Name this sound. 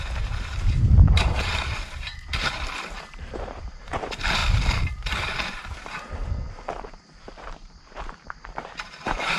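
rake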